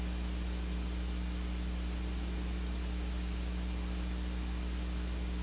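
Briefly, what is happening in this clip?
Steady electrical mains hum with a constant hiss, unchanging throughout; no brush or other sounds stand out.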